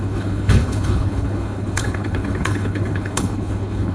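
Nice Robus sliding gate motor control unit with a steady low electrical hum. A few sharp clicks and a rapid run of short high beeps lasting about a second and a half come during the Blue Bus search on the slave motor, while its L1 and L2 LEDs flash quickly.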